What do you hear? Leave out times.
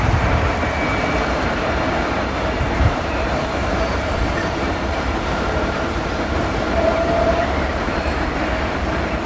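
Alstom Citadis trams on street track: first a tram moving away from a stop with low rumble and running noise.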